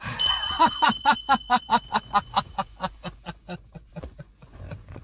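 A person laughing: a long run of 'ha-ha-ha' pulses, about four to five a second, loudest near the start and fading away over a few seconds.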